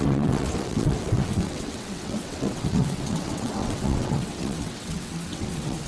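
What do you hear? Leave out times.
Thunderstorm: steady rain with rolling thunder.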